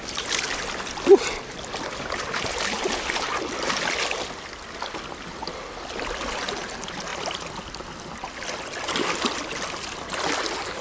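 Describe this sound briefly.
Fast-flowing shallow river rushing steadily.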